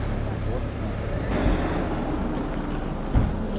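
Indistinct talk of a group of people outdoors over a steady low rumble, with two short dull knocks, one about one and a half seconds in and one near the end.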